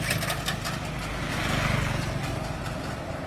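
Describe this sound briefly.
Road traffic.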